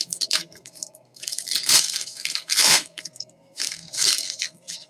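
Trading card packs being torn open and the cards handled: a run of crinkling, tearing rustles, loudest about one and a half and two and a half seconds in, over a faint steady hum.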